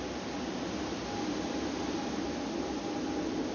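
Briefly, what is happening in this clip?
Typhoon-force wind from Typhoon Jebi roaring through trees and around the building.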